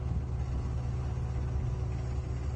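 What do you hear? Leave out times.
Vintage off-road wrecker truck's engine running at low speed, its note shifting a few times as it creeps over the sand, with a few light knocks.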